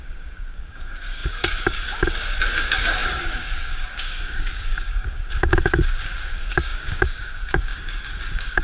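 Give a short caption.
Airsoft gunfire in a close-quarters game: scattered sharp snaps, single shots and short clusters at irregular intervals, over a steady high background hum.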